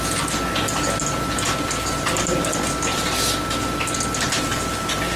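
Scattered keystrokes from several computer keyboards being typed on, with a steady faint high-pitched tone underneath.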